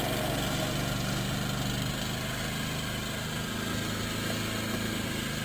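Small garden tractor engine idling steadily, with no revving.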